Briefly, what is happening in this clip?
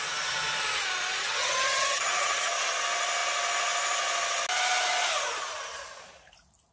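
Handheld electric paddle mixer, a construction-site cement mixing drill, running with its paddle in a bucket of sugar water being mixed as bee feed.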